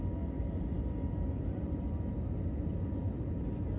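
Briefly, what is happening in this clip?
Airbus A320 jet engines at climb power heard from inside the cabin just after takeoff.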